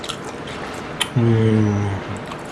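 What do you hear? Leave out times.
A person chewing food with the mouth closed, making scattered small wet mouth clicks.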